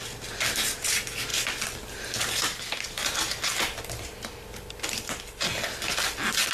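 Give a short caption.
Scissors snipping and cutting at a parcel's paper wrapping, amid irregular crinkling and rustling of the packaging. There are many scattered sharp clicks.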